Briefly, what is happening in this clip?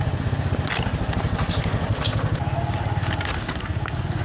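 Crisp crackles and clicks of a green banana leaf being handled and unrolled by hand.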